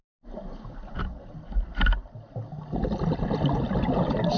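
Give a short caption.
Scuba diver's breathing heard underwater through the camera housing.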